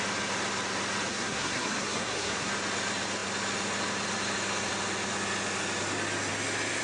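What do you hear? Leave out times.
HST Class 43 diesel power car under power, its engine running loud and steady, with a high turbocharger whistle that climbs slowly in pitch as the engine opens up to pull the train away.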